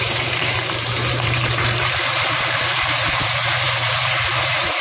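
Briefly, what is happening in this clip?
Freshly added ground tomatoes sizzling in hot oil in a non-stick wok: a steady frying hiss while a spatula stirs them.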